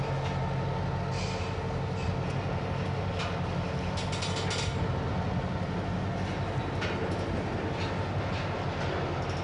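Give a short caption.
Diesel-electric freight locomotives idling.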